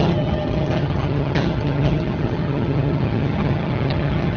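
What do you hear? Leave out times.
Electric commuter train at a station, E231 series: a steady low electrical hum.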